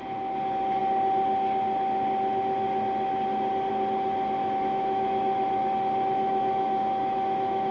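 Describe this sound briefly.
Steady machine whine with a hum beneath from a powered-up Hwacheon Hi-Tech 200A CNC turning center.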